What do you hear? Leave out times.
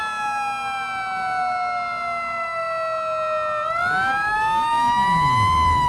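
Several fire truck sirens sounding together: wails that rise quickly and fall slowly overlap.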